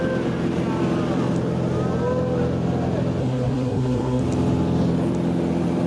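Small propeller plane's engine droning steadily, heard from inside the cabin, with a few higher gliding calls over it.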